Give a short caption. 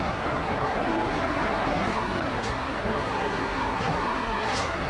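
Steady ambient noise of a large hall, with a few faint clicks and taps scattered through.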